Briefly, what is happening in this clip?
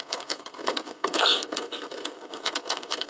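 Carving knife shaving thin cuts off a wooden butter-knife blank: a rapid, irregular run of faint scraping clicks.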